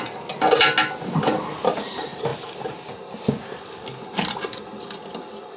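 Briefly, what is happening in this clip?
Scattered light metallic clinks and knocks of hand tools and loose metal fittings being handled, with some rustling between them.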